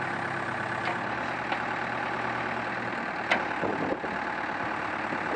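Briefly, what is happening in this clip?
New Holland LB75 backhoe's four-cylinder diesel engine running steadily while the backhoe boom and bucket are worked. A run of sharp metal clanks.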